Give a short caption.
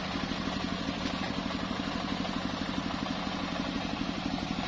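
Homemade engine-driven circular sawmill running steadily.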